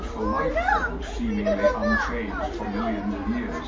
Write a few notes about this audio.
The Deep ... Hull ... entrance to the deep water feature ... open lavalier mics clipped to baseball cap ... plenty of sounds and noise ...